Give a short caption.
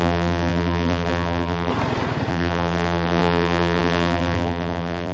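Yamaha motorcycle engine running under throttle while riding over a dirt motocross track, heard from onboard with a steady rush of noise.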